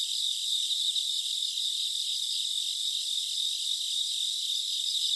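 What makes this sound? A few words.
cricket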